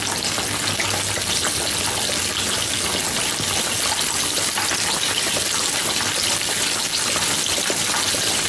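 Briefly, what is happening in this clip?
Chicken frying in hot oil in skillets, a steady sizzle.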